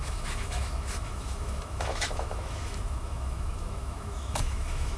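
Handling noise of small plastic toy figures: a few light clicks and taps as they are picked up and turned in the fingers, with one sharper click about four and a half seconds in, over a low steady hum.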